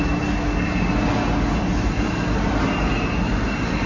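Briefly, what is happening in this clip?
Steady low rumble with a faint constant hum, unchanging throughout.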